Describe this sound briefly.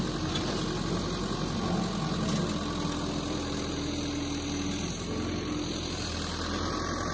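Case skid steer's engine running steadily while its bucket is tipped.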